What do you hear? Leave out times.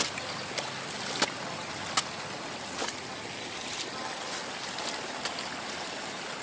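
Steady rush of flowing river water.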